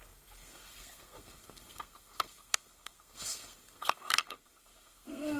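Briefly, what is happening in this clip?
Dogs playing on a leather sofa.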